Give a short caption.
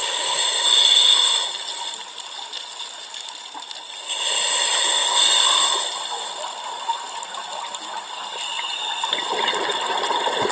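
Scuba diver breathing through a regulator, heard underwater.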